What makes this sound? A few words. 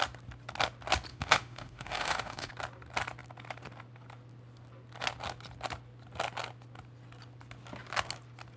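Rubik's cube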